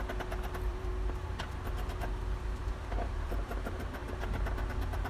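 Fabric scissors cutting through cloth in a run of faint snips, over a steady low rumble and a constant faint hum.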